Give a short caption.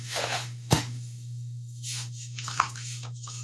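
Pickling salt pouring from a box onto dried mustard greens with a brief hiss.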